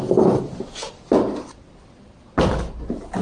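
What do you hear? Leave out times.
Books being handled on a wooden bookstand: an irregular series of thuds and knocks as books are set down on stacks and slotted onto the shelves, with rustling of covers in between and several sharper knocks.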